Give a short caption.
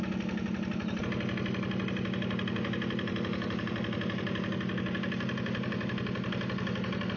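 A small engine running steadily at an even, low pitch.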